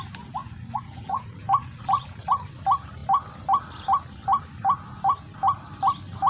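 Bird call: short upward-sweeping notes repeated evenly, about two and a half a second, growing louder about one and a half seconds in.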